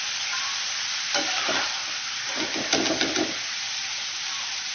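Hot oil sizzling steadily in a steel kadai with a few small fried bits left in it, with a few sharp ticks about one and a half seconds in and again around three seconds in.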